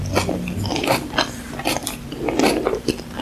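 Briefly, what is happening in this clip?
Close-miked chewing of tuna sushi: wet, sticky mouth sounds with many quick clicks and smacks, over a faint steady hum.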